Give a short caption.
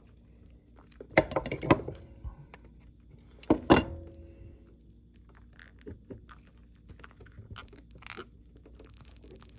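Plastic vacuum hose being twisted by hand to unscrew its ribbed end from its plastic cuff: scattered clicks and rubbing.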